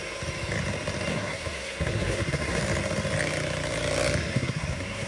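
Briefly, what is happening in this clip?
A few light clicks and knocks.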